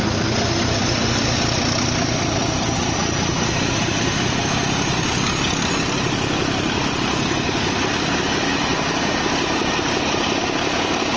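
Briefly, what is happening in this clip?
ČSD class T478.1 'Bardotka' diesel-electric locomotive pulling away under load and passing close, its diesel engine running hard. A thin whine rises slowly in pitch as the train gathers speed, and the coaches roll by behind it.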